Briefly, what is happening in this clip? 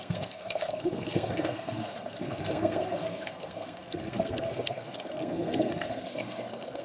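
Scuba diver's breathing through a regulator underwater.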